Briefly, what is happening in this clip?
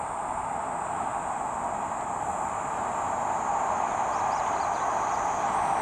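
Hokkaido Shinkansen H5-series train approaching from inside the Seikan Tunnel: a steady rushing rumble that grows gradually louder, with a thin high steady tone above it.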